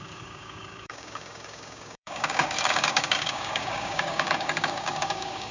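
Mitsubishi Pajero Sport off-road SUV with a front-bumper winch: the engine idles steadily. About two seconds in, after a cut, a louder steady mechanical whine starts, with a fast rattle.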